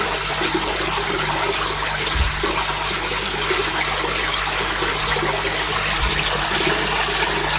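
Water pouring steadily off a ledge into a koi pond, a continuous splashing, with a low steady hum beneath.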